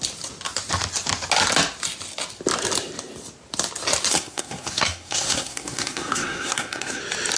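Foil wrapper of a basketball trading-card pack crinkling in irregular crackles as it is handled and cut open with scissors.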